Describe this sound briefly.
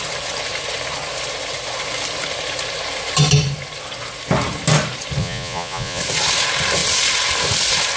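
Lamb pieces sizzling as they fry in oil in a stainless steel pressure cooker pot.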